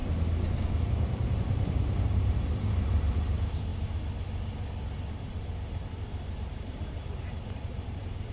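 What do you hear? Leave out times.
A VDL Citea SLE-120 city bus's DAF PR183S six-cylinder diesel engine pulling under load, heard from inside the passenger cabin as a low drone.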